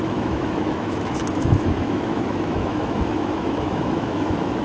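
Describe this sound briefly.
Steady mechanical hum in the room, with a few light clicks and soft taps as a plastic stationery tool and its ruler strip are handled.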